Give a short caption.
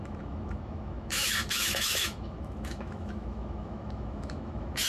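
Small cordless electric screwdriver running in short pulses, three or four quick bursts at a time, driving the screws of a replacement GFCI plug head, with light clicks of handling between the bursts.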